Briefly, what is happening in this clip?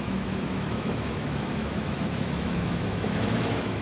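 Steady hum of street traffic.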